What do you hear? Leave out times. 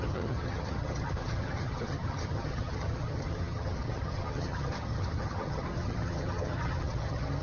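CTM 9060 beet cleaner running loaded, with sugar beet rattling and tumbling through it as it is de-stoned and cleaned, over the steady low drone of the tractor and loader engines.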